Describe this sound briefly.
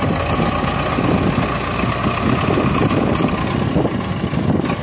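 Belarus MTZ-50 tractor's four-cylinder diesel engine running steadily while its front loader tips a bucket of soil.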